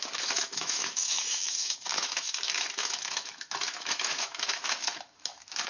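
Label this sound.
crisp bag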